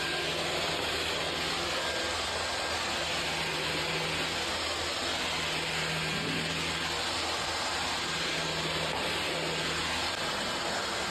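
Dyson V15 cordless stick vacuum running steadily, a constant motor and airflow noise with a low hum. There is one small tick about nine seconds in.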